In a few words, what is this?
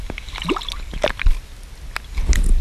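water splashing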